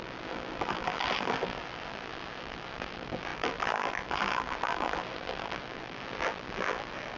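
Paper instruction sheets rustling and crackling as they are handled and moved aside, in a few short bursts over a steady background hiss.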